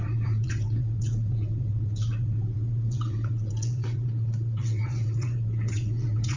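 Close-miked eating sounds of a man picking up, biting into and chewing a piece of pizza puff: scattered short wet clicks and smacks, over a steady low hum.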